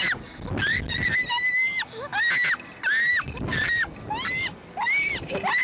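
Young girls screaming on a thrill ride: a quick string of short, high-pitched shrieks, about two a second, each rising and falling in pitch.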